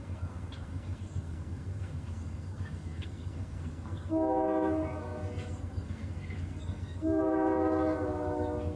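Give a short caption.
Union Pacific diesel locomotive rumbling steadily as it approaches.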